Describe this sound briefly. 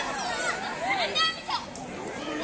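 Children's voices shouting and calling, many short overlapping calls at a low, distant level.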